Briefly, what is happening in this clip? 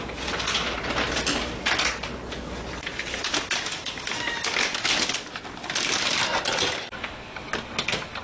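Beeswax-coated cloth wrap crinkling and crackling in irregular rustles as hands fold and squeeze it into a pouch.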